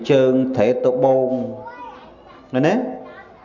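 Speech only: a man preaching in Khmer, his voice rising and falling expressively.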